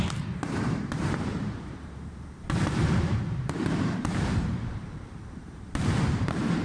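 Aerial firework shells bursting: a string of sharp bangs, each trailing off in a rumbling echo, in clusters near the start, around three to four seconds in and near the end.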